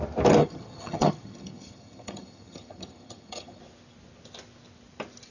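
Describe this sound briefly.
Handling noise from mounting a Beelink SER5 Pro mini PC on a TV bracket: scattered small clicks and taps of the plastic case and small screws.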